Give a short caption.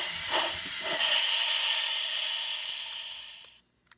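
Battery-powered remote-control Trackmaster Percy toy engine running, its small electric motor giving a steady high whine with clattering knocks from the drive.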